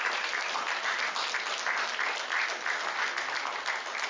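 Audience applauding: dense, continuous clapping from many hands.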